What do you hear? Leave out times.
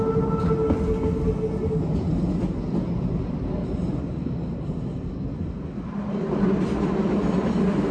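An ICE high-speed electric train passing with a steady whine.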